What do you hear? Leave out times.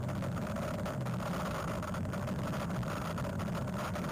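Quad bike (ATV) engine running steadily, very loud and close as heard from a camera mounted on the quad, with no sharp changes in engine speed.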